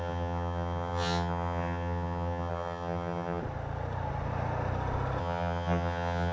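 BMW R80RT's air-cooled flat-twin (airhead) engine running steadily as the bike rides slowly through town traffic, with a short hiss about a second in. Near the end, another vehicle's reversing beeps start.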